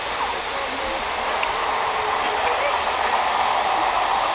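Steady hiss of steam from a Bagnall saddle tank steam locomotive, growing slightly louder, with a few faint bird calls.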